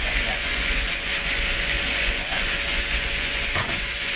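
Steady, loud hiss of galley kitchen noise, with a faint steady hum underneath and a light knock near the end.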